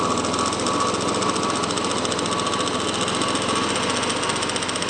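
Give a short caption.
Petrol-engined ATCO Balmoral cylinder mower running steadily while mowing, its reel freshly sharpened by backlapping.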